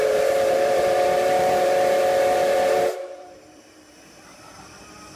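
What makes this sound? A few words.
steam whistle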